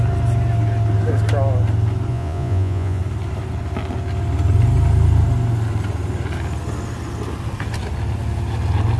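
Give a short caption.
Lifted pickup truck's engine running at low revs as it crawls over boulders, with the throttle rising and falling.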